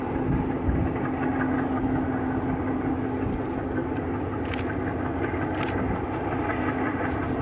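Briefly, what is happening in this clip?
Distant diesel freight locomotive running with a steady engine hum that grows slightly louder as the train approaches.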